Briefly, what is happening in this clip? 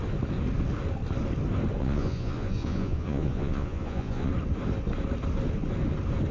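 Wind buffeting the microphone of a moving bicycle: a steady, low rushing noise.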